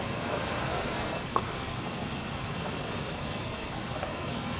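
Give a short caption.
Steady outdoor background noise, an even hiss.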